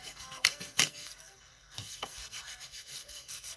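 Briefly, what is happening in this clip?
A paint-loaded baby wipe dabbed and rubbed quickly over the paper of a padded mailer envelope, a fast run of scratchy rubbing strokes.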